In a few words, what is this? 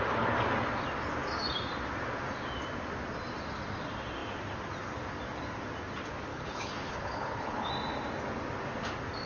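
traffic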